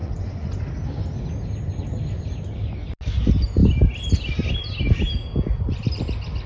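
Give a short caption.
Small birds chirping in the background over a low, uneven outdoor rumble.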